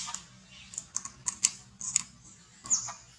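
Baby macaque suckling at its mother's nipple: a run of quick, irregular wet clicks and smacks from its mouth.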